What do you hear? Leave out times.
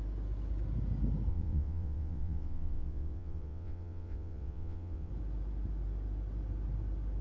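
2002 Land Rover Discovery's engine idling steadily shortly after a cold start, heard from inside the cabin as a low rumble.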